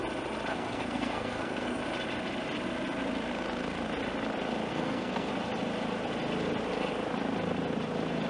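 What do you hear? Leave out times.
Eurocopter EC135 twin-turbine helicopter lifting off and climbing away. Its rotor and engines run at a steady loud level, with a constant high turbine whine.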